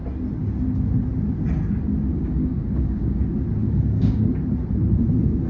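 Electric passenger train heard from inside the carriage while running at speed: a steady low rumble of wheels on track with a faint steady hum.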